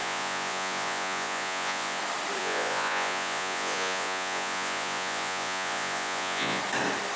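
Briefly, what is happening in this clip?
Hunter SmartWeight wheel balancer spinning a tyre under its lowered hood.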